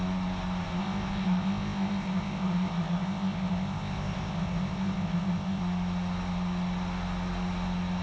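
Cessna 177RG Cardinal's engine and propeller droning steadily inside the cabin: one steady low hum with fainter overtones above it and a constant rush beneath. The engine is at climb power on a missed approach, the airplane climbing out of cloud.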